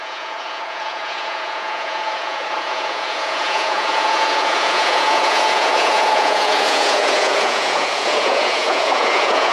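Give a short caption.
Elipsos Talgo trainset hauled by an SNCF BB 7200 electric locomotive passing through a station. A steady whine comes first as it approaches.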